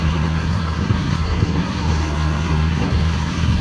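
Diesel engine of a heavy road-construction machine running steadily with a low hum, heard over a haze of outdoor street noise.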